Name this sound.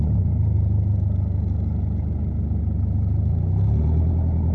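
boat engine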